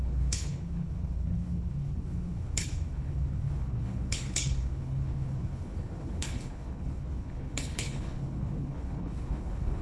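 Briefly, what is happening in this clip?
Sharp single clicks from a click-type torque wrench, about ten of them spread out, some in quick pairs, as the oil filter and bolts are brought to their set torque; each click signals the set torque has been reached.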